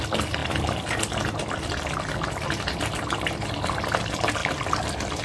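Thick chicken curry gravy simmering in a pan: a steady bubbling with many small pops.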